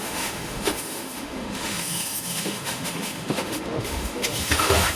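Many small stamped aluminium jalousie hinges clinking and rattling against each other as they are scooped by hand into a clear plastic bag, with the crinkle of the plastic. A louder jangle and a thump come about five seconds in.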